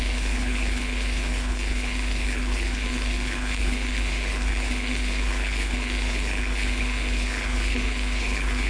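Loud, steady electrical mains hum with a stack of steady overtones, unchanging throughout.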